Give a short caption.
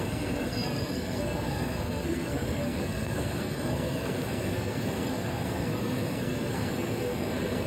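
Steady hiss and low rumble, unbroken throughout, from kachoris deep-frying in a large kadai of oil over a fire.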